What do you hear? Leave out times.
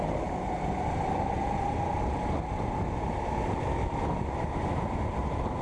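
Kart engine running hard and steadily, its pitch drifting with the revs.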